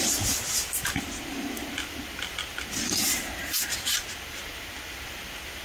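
Drawing pen tip tapping and scratching on watercolour paper as a dotted border is inked: faint light ticks and short scrapes, stopping about four and a half seconds in.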